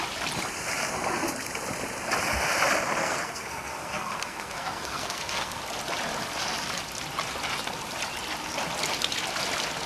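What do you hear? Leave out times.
Water splashing and trickling as a herd of African elephants drink at a waterhole, their trunks drawing up and spilling water, over a steady hiss, swelling louder a few times.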